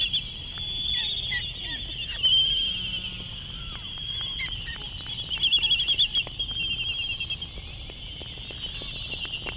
Laysan albatross dancing ... Sand Island ... Midway Atoll ... bird calls ... canaries ... open lavalier mics on mini tripod ... background noise ...